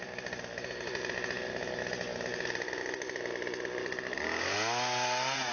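Chainsaw idling steadily, then revved up about four seconds in and cutting through branches, its pitch wavering as the chain bites into the wood.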